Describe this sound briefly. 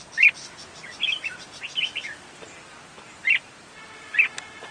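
Red-whiskered bulbuls calling back and forth in short, clear whistled notes.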